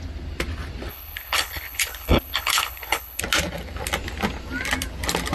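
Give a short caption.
Scattered sharp clicks and faint crinkling from small objects and packaging being handled, over a low steady hum.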